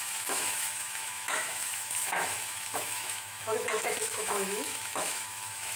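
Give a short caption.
Onion and chana dal stuffing frying in a metal kadhai while being stirred with a metal spatula: a steady sizzle broken by irregular scrapes and clicks of the spatula against the pan.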